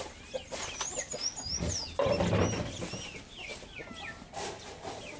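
A flock of free-range chickens clucking, mixed with many short high chirps, with one louder call a little over two seconds in.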